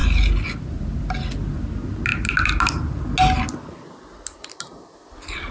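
A metal spoon scraping and clinking against a ceramic soup bowl while stirring soup: a run of light clicks about two seconds in, then one sharper clink with a short ring a second later.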